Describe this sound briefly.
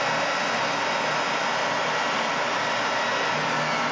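ShopBot CNC router spindle running steadily while its small bit cuts a 45-degree chamfer into a plastic part, over the continuous rush of the vacuum hold-down.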